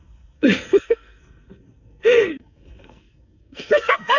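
A person's short breathy gasps: two separate ones about a second and a half apart, each rising then falling in pitch. Near the end comes a quick run of short vocal sounds.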